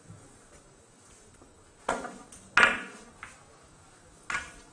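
Billiard balls clacking during play: three sharp clicks, each with a short ring. The loudest comes about three seconds in.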